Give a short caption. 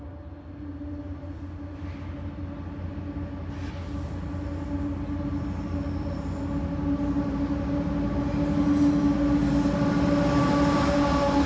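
CSX ES44AH diesel locomotive's horn sounding for a grade crossing.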